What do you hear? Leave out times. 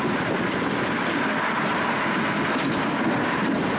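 Budapest city tram running, heard from inside the car: a steady rumble of wheels on the rails with a faint whine.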